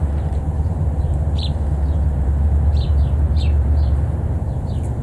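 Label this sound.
house sparrow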